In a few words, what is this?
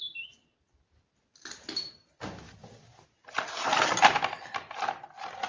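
bird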